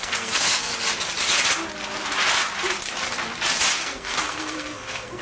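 Wrapping paper tearing and rustling in repeated quick bursts as a child rips it off a large gift box.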